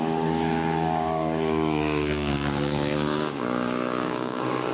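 Motorcycle engine running loud at steady high revs, its pitch dropping about three and a half seconds in.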